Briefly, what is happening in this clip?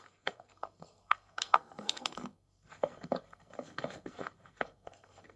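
Small objects being taken out and handled: irregular clicks and knocks.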